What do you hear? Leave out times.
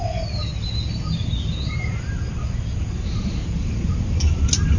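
Birds chirping and calling in short scattered phrases over a steady low background rumble.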